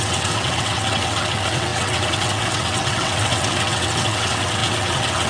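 Honey caramel sauce cooking in a roasting pan on the stove: a steady, even hiss over a low hum.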